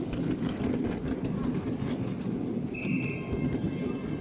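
Ride-on miniature railway train running along its track: a steady rumble of wheels on rail with scattered clicks over the rail joints, and a short high-pitched squeal about three seconds in.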